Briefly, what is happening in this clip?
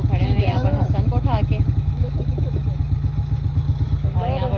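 A vehicle engine idling steadily close by, with people talking in the background.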